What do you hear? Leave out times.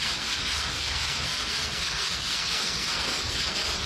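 Steady, fast back-and-forth hand scrubbing on the wet painted surface of a truck hood. The top layer of repaint is being rubbed off to expose the original paint underneath.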